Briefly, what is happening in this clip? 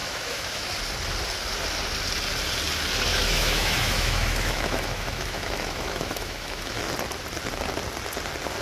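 Heavy rain falling steadily on a wet street, a continuous hiss.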